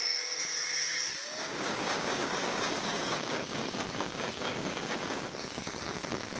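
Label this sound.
angle grinder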